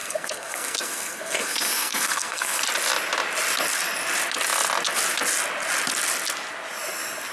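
Paint roller being worked back and forth over Galvalume steel roof panels, laying on a wet mid-coat of roof paint: a steady hiss broken by many sharp, irregular clicks and ticks of the roller frame.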